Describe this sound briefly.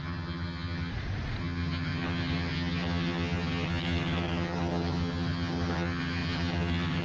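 Wind buffeting a GoPro's microphone on a run down a groomed ski slope, mixed with the hiss of the edges sliding and carving over the snow.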